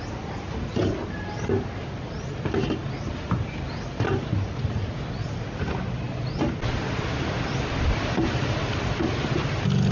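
Green saba bananas knocking against the side of a metal cooking pot as they are handled and washed, a sharp clack every second or so with a little ringing from the pot. Near the end, water starts running hard into the pot.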